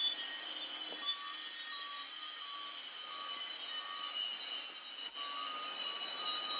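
Amtrak Superliner bi-level passenger cars rolling slowly over curved track, their steel wheels squealing against the rails in several high, steady tones, with a few short knocks from the running gear.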